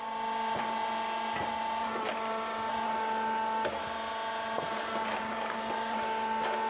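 Homemade hydraulic log splitter working: its power unit whines steadily while the ram drives logs onto the wedge, and the wood cracks and splinters sharply about once a second.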